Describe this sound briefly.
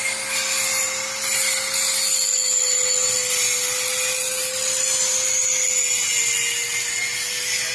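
Electric angle grinder grinding metal: the motor's whine dips in pitch each time the disc bites.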